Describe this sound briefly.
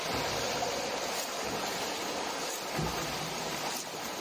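A swimmer swimming butterfly.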